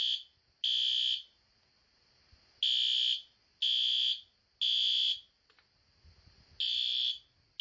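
System Sensor PC2W Spectralert Advance ceiling-mount horn strobe sounding the temporal-three fire evacuation pattern on its low volume setting: three half-second beeps, a pause of about a second and a half, then three more, repeating.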